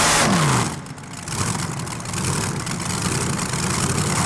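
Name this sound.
pulling tractor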